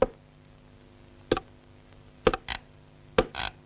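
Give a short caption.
Hammer driving nails into a wooden crate lid from inside.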